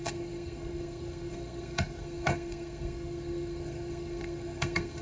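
A few sharp clicks and taps of a hand tool against a wood-burned red oak plaque while its scorched surface is cleaned back, the loudest about two and a half seconds in and a quick pair near the end. A steady low hum runs underneath.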